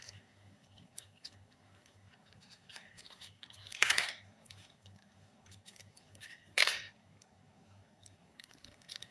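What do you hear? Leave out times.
A pet crunching dry food: faint scattered clicks and crunches.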